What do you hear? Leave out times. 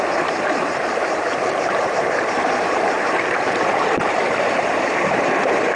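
Small waves washing and gurgling over shore rocks in a steady hiss.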